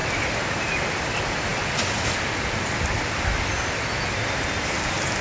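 Outdoor background with a steady low rumble, a few faint, brief bird chirps and some soft rustling.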